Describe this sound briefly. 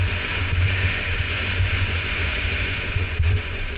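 Dirt bike engine running under load on a climb, with heavy wind buffeting on the microphone and a few sharp thumps from the bumpy ride.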